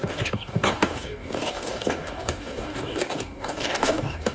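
Guinea fowl keets scrabbling on a cardboard box floor while hands move among them: an irregular run of scratchy taps, clicks and rustles on the cardboard.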